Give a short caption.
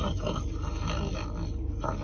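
A man imitating open-mouthed snoring.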